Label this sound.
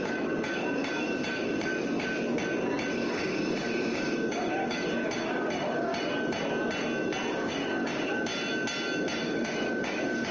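hammer on anvil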